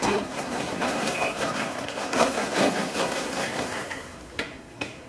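A paper microwave-popcorn bag rustling as it is pulled open and tipped, then popped popcorn pouring out into a bowl with a dry, crackly rattle. A few sharp clicks near the end.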